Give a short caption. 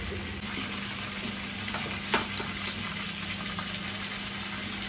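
Boiled rice being strained in a stainless-steel mesh colander and tipped back into its pot: a faint hiss of draining water with a few light taps and knocks of the colander.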